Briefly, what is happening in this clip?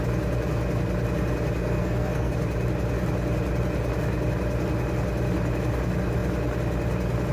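Top-loading washing machine with a central agitator running mid-cycle: a steady mechanical hum with vibration that does not change.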